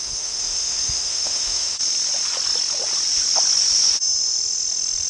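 A steady, high-pitched insect chorus: a continuous shrill trill with no breaks, with a few faint small clicks beneath it.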